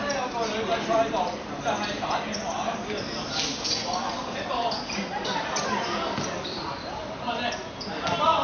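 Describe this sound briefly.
Players shouting to each other during a football match, with the thud of the ball being kicked now and then.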